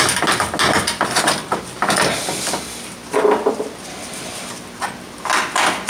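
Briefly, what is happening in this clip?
Scattered light clicks and rattles of a car hood latch and its mounting bolts being handled and set in place by hand on the radiator support, at irregular intervals.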